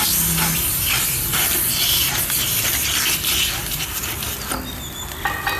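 Irregular scraping and rubbing as a threaded pipe fitting on a water pump is twisted by hand, with short clicks along the way; it quiets down about four seconds in.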